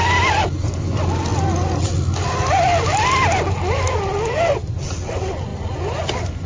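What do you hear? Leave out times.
Electric motor and gears of a scale RC crawler whining as it crawls up a rock ledge, the pitch wavering up and down with the throttle, in spells with short pauses.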